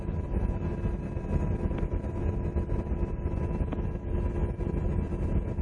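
UH-60 Black Hawk helicopter's rotor and engine noise, heard from inside the cabin: a deep steady drone with two faint constant hums over it.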